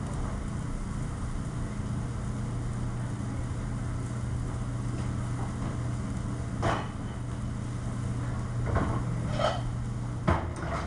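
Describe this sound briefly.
Steady low hum of a commercial kitchen's exhaust hood and gas range.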